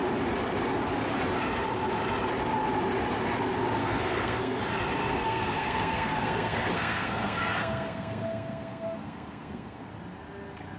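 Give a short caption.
Seibu Ikebukuro Line commuter train passing over a level crossing.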